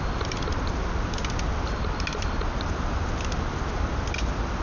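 Meru liner-lock folding knife carving a feather stick from green wood: the blade biting into the wood as short, scattered scraping clicks, over a steady low rumble.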